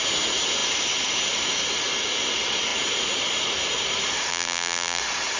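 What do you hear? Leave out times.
Handheld hair dryer running steadily, a constant airy hiss, blowing warm air onto a smartwatch display to loosen it before prying.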